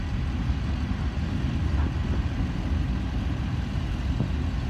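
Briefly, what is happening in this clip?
Manifest freight train's cars rolling past a level crossing: a steady low rumble that stays even throughout, with road vehicles idling as they wait for the train.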